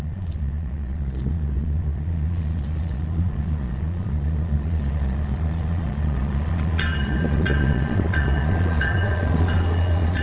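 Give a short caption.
Freight train rolling past at trackside, a steady heavy rumble of cars on the rails.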